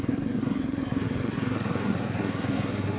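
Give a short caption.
Motorcycle engine running steadily on the road, with wind and road noise.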